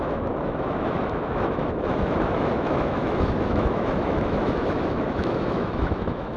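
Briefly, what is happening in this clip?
Steady wind rushing over the microphone of a camera on a moving electric mobility scooter.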